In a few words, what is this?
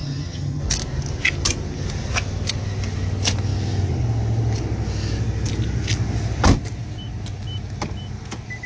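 car door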